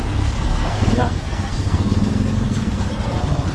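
Street traffic with a motorcycle engine running close by, over a constant low rumble.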